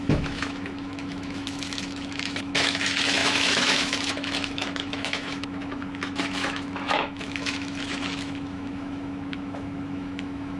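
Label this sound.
plastic packaging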